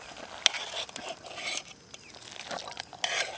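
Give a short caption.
Metal clinking and scraping on a stainless steel camp cooking pot: the lid is lifted off, canned vegetables are scraped into the pot with a utensil, and the food is stirred.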